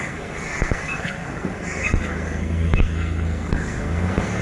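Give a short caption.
Crows cawing on and off, with a few sharp clicks scattered through.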